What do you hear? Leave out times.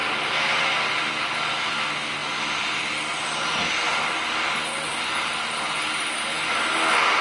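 Road traffic noise.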